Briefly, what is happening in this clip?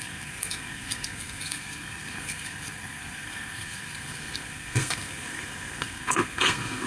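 Small plastic kit parts clicking and clacking as they are handled and pressed together by hand: scattered single clicks.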